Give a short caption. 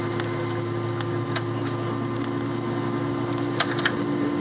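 Airbus A321 cabin noise while taxiing, heard from a seat over the wing: the jet engines running at low power with a steady hum and a low tone that slowly rises in pitch.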